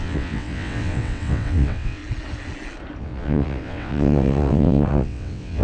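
Mountain bike rolling fast down a dirt singletrack: the tyres rumble on the dirt and the bike rattles and knocks over bumps, with wind buffeting the bar-mounted camera's microphone. It gets louder about four seconds in.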